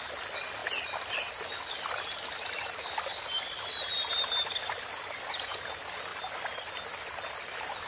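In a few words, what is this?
bird chicks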